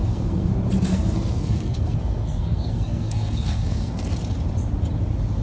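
Steel bow rake being dragged through loose, rocky soil, giving short gritty scrapes and clicks as stones knock against the tines, over a steady low rumble.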